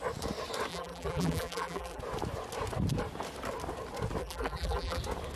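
Footsteps and dogs moving about on a walk: irregular clicks with a few heavier thumps.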